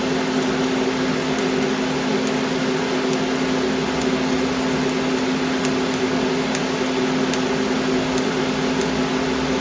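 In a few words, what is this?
TIG welder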